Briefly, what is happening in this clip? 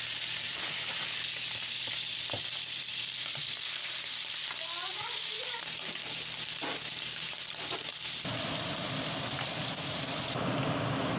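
A plastic bag crinkles as it is handled.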